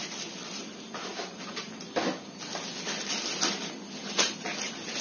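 Cardboard box and soft packaging wrap being handled as a projector is lifted out: scattered light scrapes, rustles and taps, loudest about two seconds in and again a little after four seconds.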